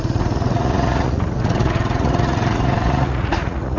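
Royal Enfield Bullet 350's single-cylinder engine running loud through a free-flow exhaust, a long Patiala silencer left completely empty, with each firing pulse distinct as the bike rides on. The revs climb and hold, then drop about three seconds in, with one sharp crack just after.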